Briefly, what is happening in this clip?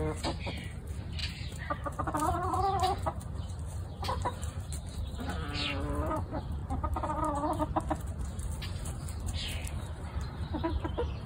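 Chickens clucking: half a dozen drawn-out calls spread through, with short clicks in between.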